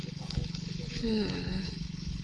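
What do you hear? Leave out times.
Short spoken words over a steady low hum.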